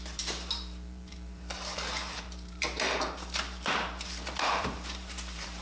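Cardboard shipping box being handled and opened by hand: a few light knocks, then scraping and tearing of packing tape and cardboard flaps in short bursts from about two and a half seconds in, over a steady electrical hum.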